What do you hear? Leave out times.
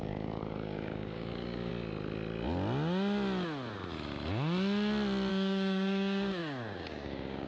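Echo CS-2511TES top-handle chainsaw's small two-stroke engine running at idle and revved up in short blips.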